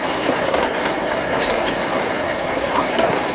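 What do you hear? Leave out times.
GAZ-63 truck's six-cylinder side-valve engine running steadily, with many short clicks and rattles.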